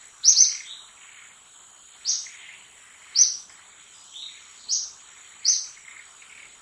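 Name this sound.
bird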